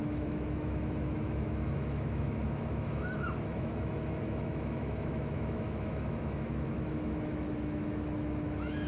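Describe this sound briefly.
Volvo B7TL double-decker bus's diesel engine and loud cooling fan heard from the upper deck as the bus pulls away.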